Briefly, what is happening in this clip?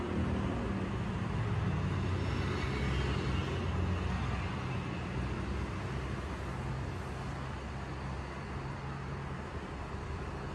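Steady traffic on a wide multi-lane road: cars, pickups and motorcycles driving past.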